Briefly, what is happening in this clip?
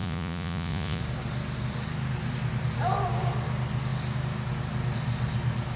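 Steady high-pitched chorus of summer insects such as crickets, with scattered short chirps over a low steady hum.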